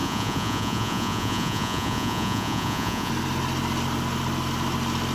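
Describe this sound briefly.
Steady machine drone with a low, even hum.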